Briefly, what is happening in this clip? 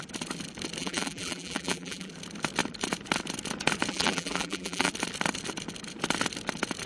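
Bicycle ridden fast over a bumpy dirt trail: constant tyre and wind rush, broken by rapid rattles and clicks as the bike and its camera mount jolt over the ground.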